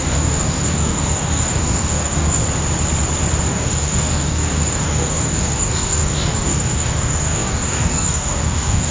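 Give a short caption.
A steady insect chorus droning on one unbroken high pitch, over a low steady rumble.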